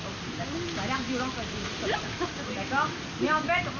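Voices of people talking in the background, in short snatches, over a steady hiss.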